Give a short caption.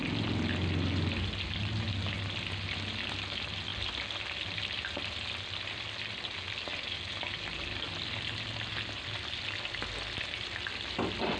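Tilapia frying in hot oil in a wok.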